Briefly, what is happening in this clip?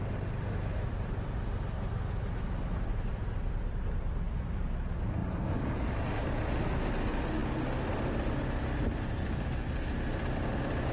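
Steady engine and road noise from a vehicle being driven along a city street.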